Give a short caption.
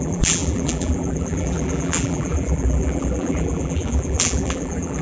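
Dry sticks snapping as they are broken by hand.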